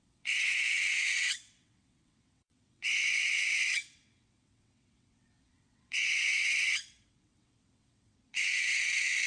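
Barn owl screeching: four long, harsh screeches of about a second each, spaced two to three seconds apart.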